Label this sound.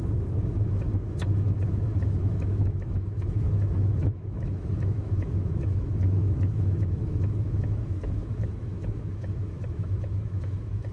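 car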